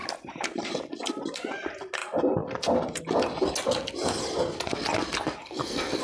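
Close-miked wet chewing and lip-smacking clicks of a man eating rahu fish curry and rice by hand, with his fingers working rice and gravy on the plate.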